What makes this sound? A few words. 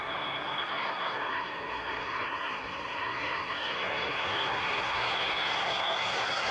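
jet airliner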